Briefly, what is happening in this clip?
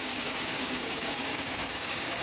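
Jayant vertical bandsaw running and ripping a thick wooden beam, a steady machine noise with a high hiss from the cut.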